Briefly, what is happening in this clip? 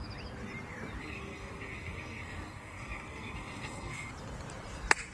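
Lakeside ambience: faint, scattered calls of wild birds over a steady low background noise.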